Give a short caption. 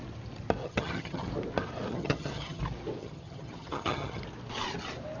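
A metal ladle and spatula stirring thick tteokbokki sauce in a large steel pan, with irregular sharp clinks and scrapes of metal against the pan.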